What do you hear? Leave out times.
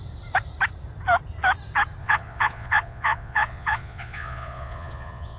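Turkey calling.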